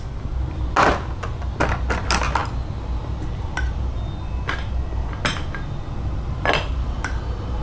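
Scattered light clicks and small knocks of painting tools and paint jars being handled on a worktable: about ten, the loudest about half a second in, over a faint low hum.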